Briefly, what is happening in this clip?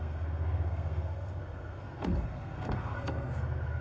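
A Lexus ES330 rear door being unlatched and swung open.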